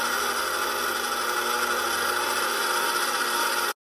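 KitchenAid Professional 600 stand mixer running steadily, its motor whirring as the wire whip beats a frothy batter in the stainless steel bowl. The sound cuts off suddenly just before the end.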